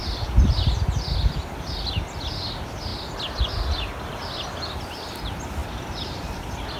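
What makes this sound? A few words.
bird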